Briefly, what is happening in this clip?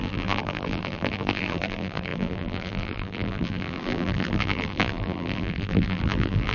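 Mountain bike riding down a dirt singletrack: a steady rush of wind on the microphone with tyres rolling over dirt and frequent short clicks and knocks as the bike rattles over bumps.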